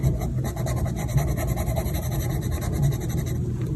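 Green coloured pencil scratching faintly on sketchbook paper in quick short strokes, drawing in a leaf's veins; the strokes stop about three and a half seconds in.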